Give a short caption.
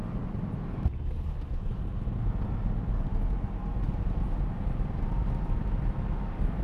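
Honda Odyssey (RB1) minivan driving, heard from inside the cabin: a steady rumble of road and tyre noise with the engine's hum underneath.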